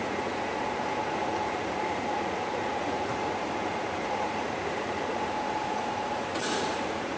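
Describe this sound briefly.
Ultrasonic cutting-and-welding machine running while fabric is fed under its rotary wheel: a steady hum and hiss with a faint steady tone.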